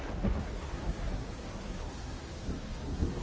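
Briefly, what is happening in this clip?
Thunder over steady rain.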